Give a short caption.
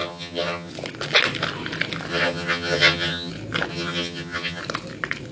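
Hands squeezing and kneading soaked Lervia milk soap in thick lather: wet squishing with irregular sharp crackles and pops of foam.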